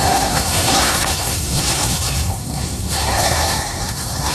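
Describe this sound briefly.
Plastic bag crinkling and rustling as it is handled, with a few short, sharp tearing sounds.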